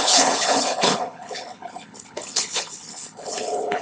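Plastic sleeves of cross-stitch kits rustling and crinkling as one packet is pulled out of a pile and handled, with a sharp crackle about a second in and smaller crackles after.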